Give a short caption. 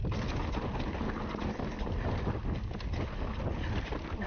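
Mountain bike ridden along a trail: wind rushing over the microphone.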